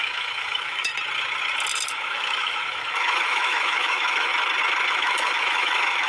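Small toy tractor's electric gear motor whirring, with a single click about a second in. About three seconds in it gets louder as the tractor drives off towing the model pump trailer, its plastic wheels rolling and rattling on concrete.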